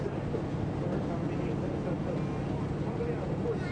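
Steady drone of the 1958 Silver Eagle coach's engine and road noise heard from inside the cabin while it is driving, with an even low hum that does not change.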